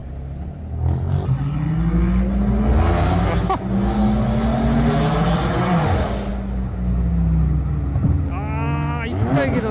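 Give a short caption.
Several high-performance car engines revving hard and accelerating away one after another, each rising in pitch through the gears with a drop at every shift.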